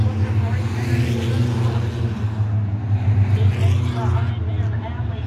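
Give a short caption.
A pack of Six Shooters class stock cars racing around a short oval, their engines running steadily under load as they pass in a line.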